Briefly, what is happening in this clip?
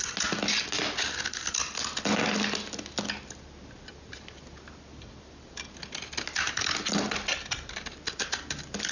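Utility knife blade shaving a dry, hard bar of soap.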